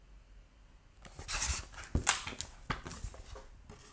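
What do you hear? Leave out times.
Close handling noise.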